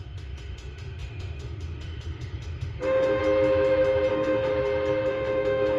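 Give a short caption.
Air horn of a 1940-built diesel locomotive, a chord of several notes, sounding two long blasts for a grade crossing.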